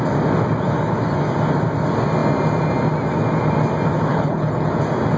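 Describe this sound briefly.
Steady cabin noise of a Jeep Grand Cherokee cruising at highway speed: a low, even hum from its 5.7 L Hemi V8 at about 2,000 rpm under road noise. The green indicator is lit, so the Multi-Displacement System has the engine running on four cylinders.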